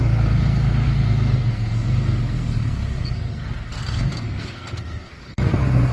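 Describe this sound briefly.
Diesel engines of earth-moving machinery running steadily, with abrupt shifts in the sound a couple of times.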